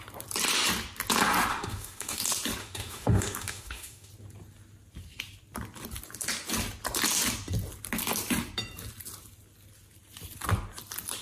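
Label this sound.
slime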